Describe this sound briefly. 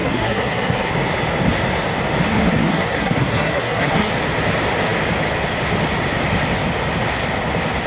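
A freight train of tank wagons behind an EH200 electric locomotive rolls across a concrete railway bridge: a steady rumble and clatter of wheels on rail.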